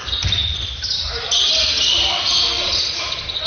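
Basketball being dribbled on a hardwood gym court, with sneakers squeaking during play and faint voices in a large, echoing hall. The squeaks grow louder about halfway through.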